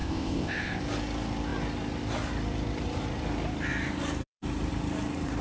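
A steady low motor-like hum with a constant tone, with a few short higher chirps over it; the sound cuts out completely for a moment about four seconds in.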